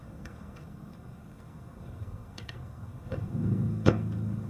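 Scattered light metallic clicks and ticks as a thin flat tool pushes the edges of expanded metal mesh into a metal frame, with one sharper, louder click about four seconds in. A low steady hum comes in shortly before that.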